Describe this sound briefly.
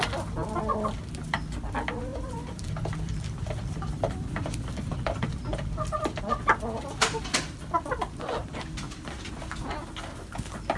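Chickens clucking and calling.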